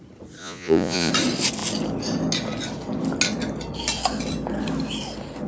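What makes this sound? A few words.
cutlery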